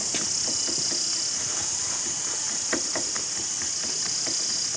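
Steady high chirring of insects, most likely crickets, with a few faint clicks as a screwdriver tightens the brake lever's pivot screw.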